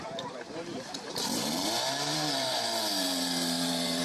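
Portable fire pump's engine coming up to speed about one and a half seconds in, its pitch rising and dipping, then running steadily at high revs as the pump is put to work.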